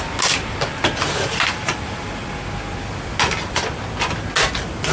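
A Sony VAIO laptop's DVD drive tray being opened and a DVD loaded onto it: a string of sharp plastic clicks and snaps, the loudest about four and a half seconds in.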